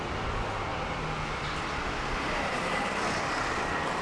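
Rome city tram running along its line: steady running noise of the car on the rails, growing somewhat louder about two and a half seconds in, with a faint high whine over it.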